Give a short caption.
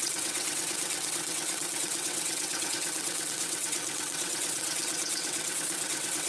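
1952 Windsor Deluxe sewing machine running, stitching a line through a sheet of paper.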